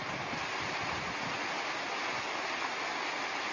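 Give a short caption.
Steady, unbroken rushing of running water, like a waterfall.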